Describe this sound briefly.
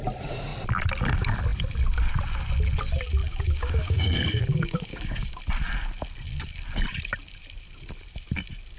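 Water gurgling and sloshing around an underwater camera, with bubbling surges and splashes as the diver moves through the water.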